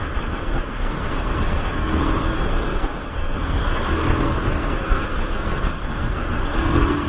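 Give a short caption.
KTM 990 Duke's parallel-twin engine running under way, its pitch climbing in several short rises as it accelerates, over a loud steady rush of wind and road noise.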